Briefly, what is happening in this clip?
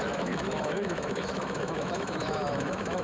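Small steam engine of a scratch-built model stern-wheel paddle steamer running with a rapid, steady beat as the boat moves, with people talking in the background.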